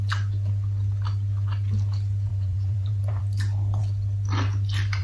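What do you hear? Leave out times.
Close-miked chewing of a mouthful of food, with scattered wet mouth clicks.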